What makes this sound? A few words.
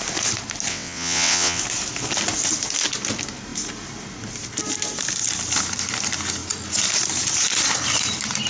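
plastic bag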